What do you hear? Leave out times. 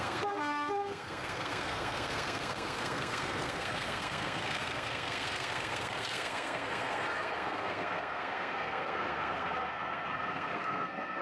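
Heritage British diesel locomotives, a Class 25 and a Class 33 with Sulzer engines among them, passing under hard power with their engines thrashing, along with the clatter of the train's wheels on the rails.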